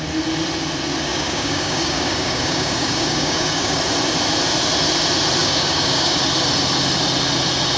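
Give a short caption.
Boeing 737 MAX 8's CFM LEAP-1B turbofan engines running steadily at ground idle, a constant rush with a high whine.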